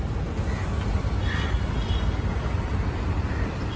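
Outdoor street ambience: a steady low rumble with a few faint high chirps about one and a half seconds in and again near the end.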